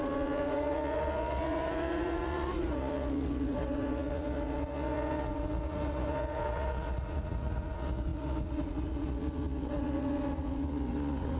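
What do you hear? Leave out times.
Kawasaki Ninja sport bike engine running at high revs while riding.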